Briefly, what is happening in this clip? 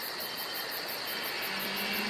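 Insects chirping and trilling: a steady high trill with a fast, even pulsing chirp above it, over a constant hiss, fading in and growing louder.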